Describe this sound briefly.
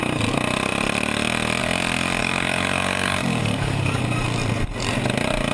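Racing lawn mower's engine running hard at high revs.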